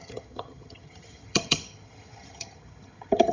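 Kitchen handling sounds: pieces of sliced ginger tipped from a glass bowl into a plastic bowl, then containers handled on a wooden worktop. There are two sharp clacks about one and a half seconds in and a short cluster of knocks near the end.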